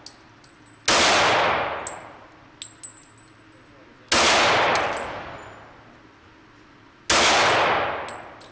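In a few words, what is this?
pistol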